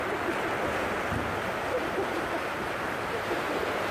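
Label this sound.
surf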